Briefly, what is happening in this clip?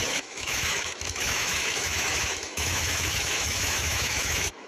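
Close handling of food packaging and plastic containers: crinkling and rustling wrappers with quick clicks and knocks of trays and clear acrylic bins being set down.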